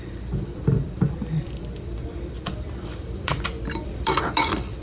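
Tortillas being handled on a ceramic plate: soft knocks about a second in, then a few sharp clinks against the plate, the loudest two close together near the end.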